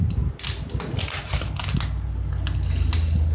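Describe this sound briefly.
Small clear plastic bag of rhinestones being fiddled with and pulled open by hand: irregular crinkling and sharp little clicks of the plastic, with a low rubbing rumble from the handling.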